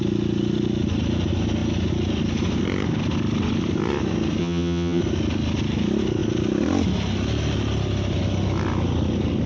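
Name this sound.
ATV engine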